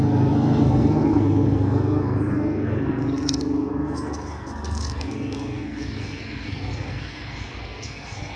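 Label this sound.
vehicle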